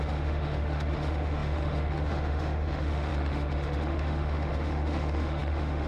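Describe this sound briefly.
Arctic Cat ATV engine running steadily under way, a deep low hum with the engine note shifting slightly a couple of times as the throttle changes.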